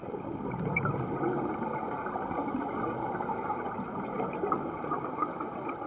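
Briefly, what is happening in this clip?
Underwater scuba breathing through a regulator.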